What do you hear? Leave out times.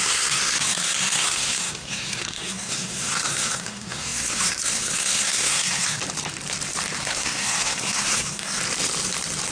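Thin gift-wrap tissue paper crinkling and rustling as hands fold, lift and smooth the sheets.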